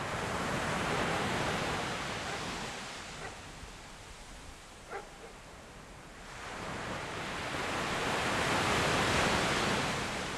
mar llafranc mid perspective